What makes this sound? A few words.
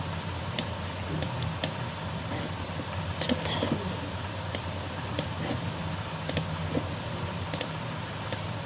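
computer clicks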